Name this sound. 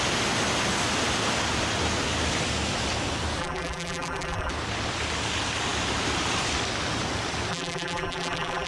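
ocean waves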